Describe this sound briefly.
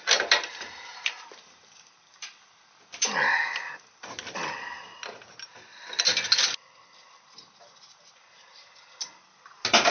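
Pipe wrench working the threaded fitting of a boiler's gas valve: irregular metallic clicks, clanks and scraping as the wrench grips, turns and is reset on the fitting.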